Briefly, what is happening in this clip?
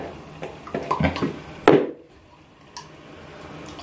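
Hand-pumped facial cleanser foam maker being worked.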